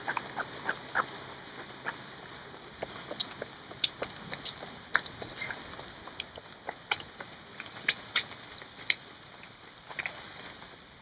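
Scattered faint, sharp clicks and ticks, irregular at one to three a second, over a soft steady hiss.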